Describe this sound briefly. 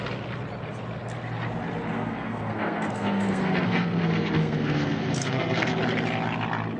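Propeller-driven racing airplanes passing low and fast one after another. Each pass is a loud engine drone whose pitch falls as the plane goes by, and this repeats several times.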